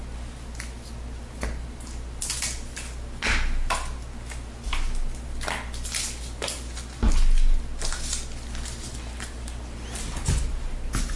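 Trading cards being handled and sorted on a table: scattered clicks, taps and slides as cards and stacks are squared up and set down, with one louder dull thump about six and a half seconds in.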